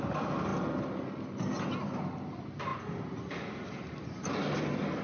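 Large welded sheet-steel fuel tank being tipped over on a concrete floor, its steel edges scraping and bumping on the concrete twice: about half a second in and again near the end, each fading over about a second.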